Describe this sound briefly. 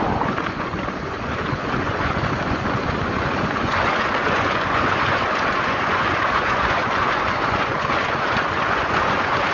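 A 150 cc single-cylinder motorcycle engine runs steadily at highway cruising revs, around 6,000 rpm, mixed with the rush of wind noise.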